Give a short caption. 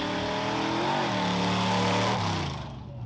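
Modified 4x4 race truck's engine revving hard and easing off over and over as it runs the course.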